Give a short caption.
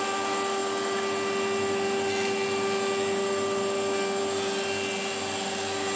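Weinig four-sided planer running steadily, its electric motors and spinning cutterheads giving a loud whine of several steady tones.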